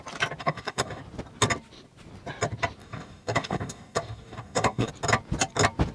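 Quick, light metallic clicks from a spanner working the nut on a bearing press kit's threaded bar as the wheel hub is drawn into the new front wheel bearing.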